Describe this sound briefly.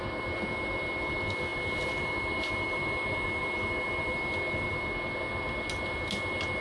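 Opened photocopier running with a steady mechanical hum and a constant high tone from its motors and fans.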